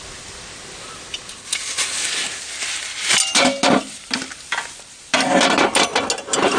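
Metal clinks and rattles of a SOTO ST-301 single gas burner being unfolded and set up on an aluminium camp roll table, its wire legs and pot supports knocking against the metal tabletop. The handling starts about one and a half seconds in and gets busier toward the end.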